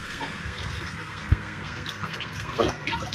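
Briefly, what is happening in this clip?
Aquarium water trickling and bubbling, with small scattered clicks and ticks.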